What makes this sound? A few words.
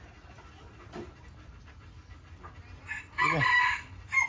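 chicken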